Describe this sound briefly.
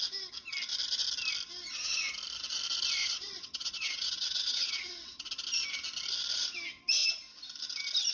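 Galahs (rose-breasted cockatoos) calling.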